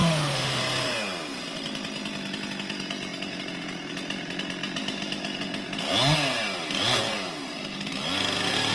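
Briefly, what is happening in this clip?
Two-stroke chainsaw running at a steady idle and revved up and down in bursts.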